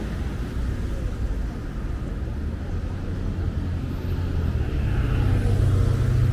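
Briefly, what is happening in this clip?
Road traffic on a multi-lane city street.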